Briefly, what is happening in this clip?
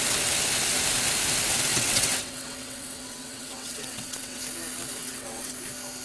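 Lego Technic roller conveyor driven by small electric motors, running with a steady hum.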